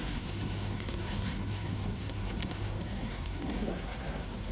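Beef pieces sizzling on a wire-mesh grill over live charcoal, with fat crackling and popping in scattered ticks over a steady hiss. A steady low hum runs underneath.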